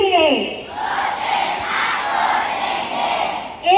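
A large crowd of schoolchildren recites a line of a Hindi poem in unison, repeating it after the leader. Their many voices blend into one dense wash that lasts about three seconds. Just before, a woman's voice ends a line, falling in pitch, and she starts speaking again at the very end.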